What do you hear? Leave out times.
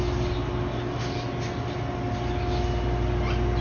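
Steady machine hum, with a few short, high budgerigar chirps now and then.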